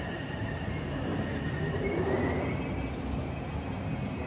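Train running through a station: a steady rail rumble with thin, high squealing tones from the wheels, swelling slightly about halfway through.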